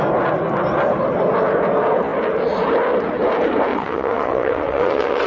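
Dassault Rafale fighter's twin Snecma M88 jet engines as the jet flies a tight turn overhead: a loud, steady rushing jet noise with no change in pitch.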